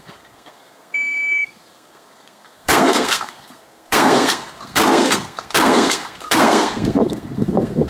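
Shot-timer start beep, then five shotgun shots over about three and a half seconds, the gaps getting shorter, each with a short echo. Footsteps follow near the end.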